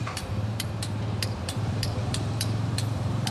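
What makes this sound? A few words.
excavator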